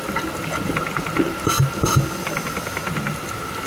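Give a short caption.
Scuba diver's regulator breathing underwater.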